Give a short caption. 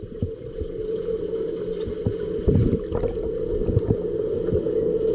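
Underwater pool ambience.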